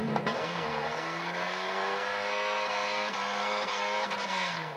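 Car engine revving hard, its pitch climbing steadily for about three and a half seconds and dropping near the end, over a hiss of tyre noise as the rear wheels spin and smoke in a burnout.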